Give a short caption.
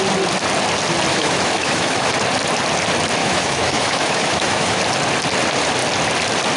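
Steady rain falling: an even hiss with the ticks of individual drops scattered through it.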